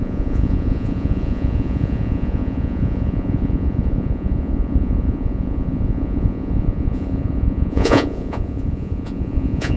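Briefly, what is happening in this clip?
A Helsinki tram running along its line with a steady low rumble.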